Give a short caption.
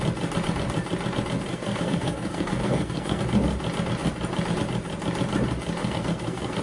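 Treadle sewing machine running steadily, its needle stitching up and down fast in free-motion embroidery.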